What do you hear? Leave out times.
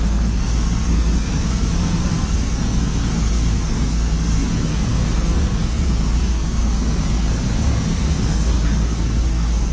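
Steady, loud background noise of a large indoor gym: a constant low rumble and hum under an even hiss, with indistinct voices.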